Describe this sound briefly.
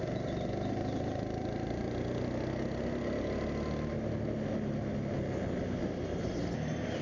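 Go-kart engines running hard around a track, the pitch rising and falling as the throttle opens out of corners and eases off into them, with several karts heard at once.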